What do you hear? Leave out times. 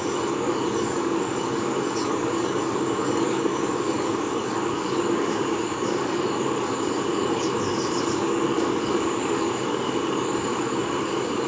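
Steady background of insects trilling in even pulses over a low, constant hum.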